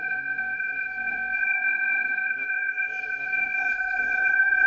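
Kenwood TS-530S HF transceiver's speaker giving out a steady beat-note whistle: a signal generator's test carrier tuned in near 7 MHz, showing the receiver is picking up the signal. The pitch sags slightly and then comes back up.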